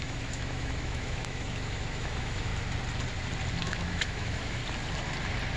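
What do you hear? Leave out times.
Steady rain falling on wet pavement: an even hiss with scattered sharper drop ticks.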